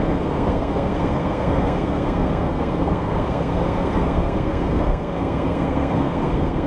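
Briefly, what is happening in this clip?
Small motor scooter's engine running while riding, heard from on board.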